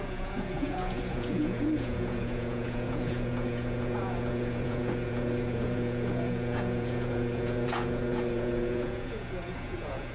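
Electric potter's wheel motor running with a steady low hum and a few steady higher tones while clay is centered on the spinning wheel head; the higher tones drop away near the end. A single sharp click about eight seconds in.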